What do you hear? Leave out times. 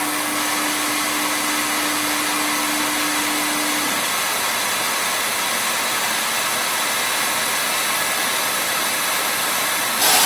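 Voortman beam milling machine cutting rat holes in a steel H-beam: a steady, hissing machining noise.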